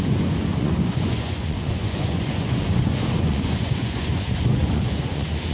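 Sea waves washing and breaking against shoreline rocks, a steady surf hiss, with wind buffeting the microphone.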